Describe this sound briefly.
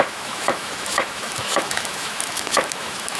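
A cow grazing close to the microphone.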